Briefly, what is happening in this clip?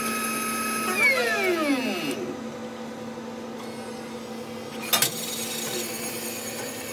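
Smoothie vending machine's built-in blender motor running at a steady pitch.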